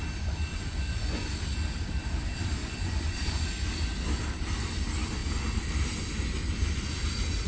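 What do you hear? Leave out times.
Freight cars of a Norfolk Southern mixed freight train rolling past: a steady low rumble of wheels on rail.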